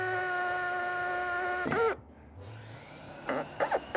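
Cordless drill driving a screw up through a timber nog into plywood flooring, its motor whining at a steady, slightly sagging pitch under load before stopping about two seconds in. A few short sharp sounds follow near the end.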